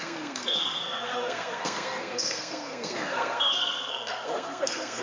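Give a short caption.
Busy gymnasium ambience with many voices chattering and echoing in the hall, balls bouncing and being struck on the hardwood, with a few sharp knocks, and a few short high squeaks.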